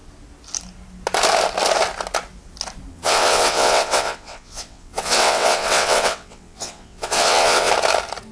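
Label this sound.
ice cubes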